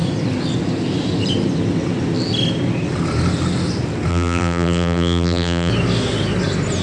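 Outdoor ambience: a steady low rumble with many short, high chirps over it, and a louder low swell about halfway through.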